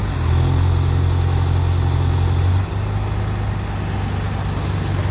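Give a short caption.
Diesel engines of earth-moving machinery, a backhoe loader and excavators, running steadily with a low engine note that steps up and down several times as they take load.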